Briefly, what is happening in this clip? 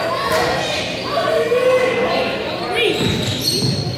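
A basketball bouncing now and then on a hardwood gym floor, each bounce echoing in the large gymnasium, among spectators' voices.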